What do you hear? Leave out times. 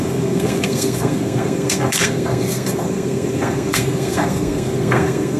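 Steady hum of a running kitchen appliance, with scattered clicks and knocks of dishes and utensils being handled on the counter.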